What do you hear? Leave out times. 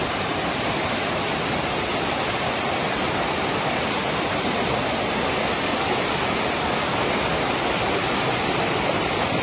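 Rocky mountain river rushing over boulders and small cascades: a steady, loud rush of whitewater.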